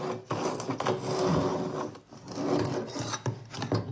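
Pressed-steel Tonka toy truck body pieces scraping and knocking against each other as they are worked apart by hand: a few rough metal-on-metal scrapes.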